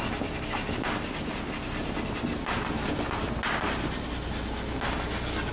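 Chalk writing on a blackboard: faint scratching strokes broken by a series of sharp taps as the chalk strikes the board.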